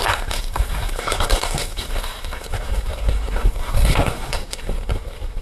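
A hand kneading and mixing a soft butter, sugar, ground-almond and egg-yolk mixture in a large glazed ceramic bowl: irregular squishing and rubbing strokes, the loudest a little past the middle.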